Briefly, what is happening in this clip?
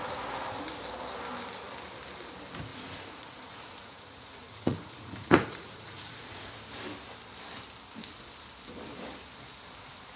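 Pork and onion flower stalks sizzling in a stainless steel wok, with a metal spatula knocking and scraping against the pan as they are stir-fried.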